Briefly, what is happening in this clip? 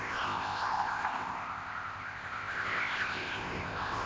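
Continuous motorway traffic heard from an overpass, swelling and fading as cars pass beneath.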